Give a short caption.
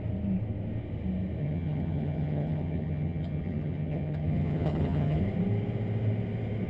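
Big farm tractor's diesel engine running steadily under load, heard from inside the cab while it pulls scraper pans.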